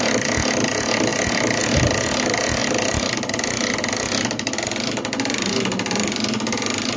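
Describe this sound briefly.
Hand-cranked ratchet winch clicking rapidly and continuously as it hoists a boar carcass hung on a gambrel.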